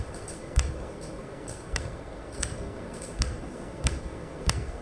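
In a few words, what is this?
computer mouse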